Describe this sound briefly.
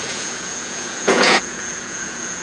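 Two brief handling noises of hands and a hand tool working in a motorcycle's stripped tail section.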